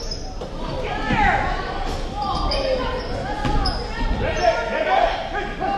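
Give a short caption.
Basketball bouncing and being dribbled on a hardwood gym floor during play, over indistinct voices of players and spectators in the gymnasium.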